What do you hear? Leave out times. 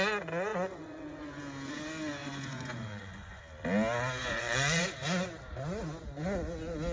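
Motocross dirt bike engine revving hard and backing off over and over as it is ridden, its pitch rising and falling with each throttle blip.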